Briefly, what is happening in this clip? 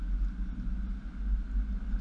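A 2007 Jeep Wrangler Unlimited (JKU) running as it crawls up a shallow, rocky creek bed: a steady low rumble of engine and drivetrain.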